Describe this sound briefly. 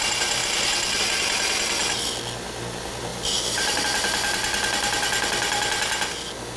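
Grizzly 2x72 knife belt grinder with its abrasive belt grinding a flat steel bar pressed against it, in three passes with a fast pulsing through each, the belt running quieter between them. A test grind under pressure, giving a smooth, consistent grind with the belt tracking dead center.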